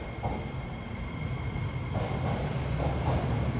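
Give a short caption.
Toei 12-600 series linear-motor subway train pulling out of the station and accelerating.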